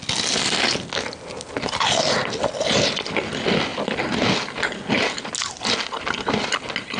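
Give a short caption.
Crisp-edged chocolate chip cookie being bitten into and chewed close to the microphone.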